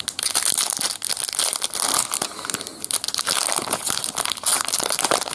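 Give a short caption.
Foil wrapper of a 1996 Fleer Ultra X-Men trading card pack being crinkled and torn open by hand.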